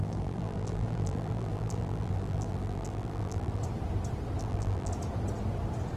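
Hummingbird chip calls: short, high ticks repeated irregularly, about two a second, over a faint low background hum.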